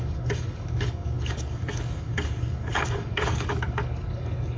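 A spin-on oil filter being unscrewed by a gloved hand: scattered light rubbing and clicking, a little louder about three seconds in, over a steady low hum.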